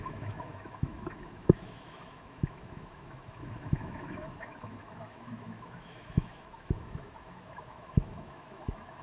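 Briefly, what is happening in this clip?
Scuba diver breathing through a regulator, heard underwater.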